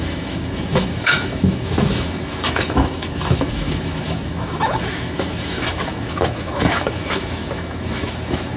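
Rummaging through a box of wrapped items: rustling of packing material with scattered light knocks and clicks as pieces are handled and set down, the sharpest about a second in.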